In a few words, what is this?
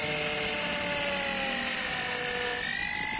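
electric drill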